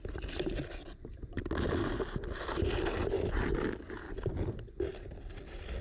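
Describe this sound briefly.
Water sloshing and gurgling around a camera held at the surface of a shallow river.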